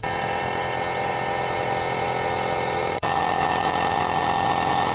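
Portable air compressor for a paint spray gun running with a steady motor hum. It starts a moment in and is louder after a cut about three seconds in.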